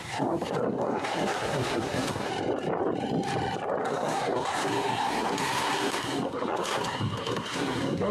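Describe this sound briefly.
Motorcycle engine running on a rough dirt road, heard from the bike itself, under heavy wind and road noise.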